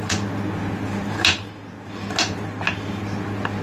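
Knife blade shaving a block of dark compound chocolate on a wooden board: about five sharp, irregular cutting clicks, one of them faint near the end. A steady low hum runs underneath.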